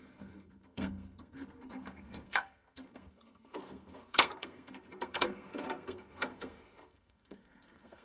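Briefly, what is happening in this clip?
Irregular clicks, knocks and rattles of a Worcester Bosch boiler's plastic flow turbine adapter and its wiring being worked loose and handled.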